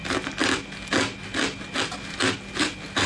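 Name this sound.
ice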